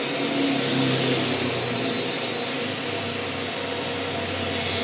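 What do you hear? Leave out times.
HTC electric hair clipper running steadily as it trims the short hair at the nape and back of the head.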